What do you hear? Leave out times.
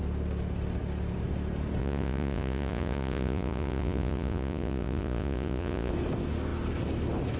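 TVS Jupiter scooter engine running on the move, under heavy wind noise on the microphone.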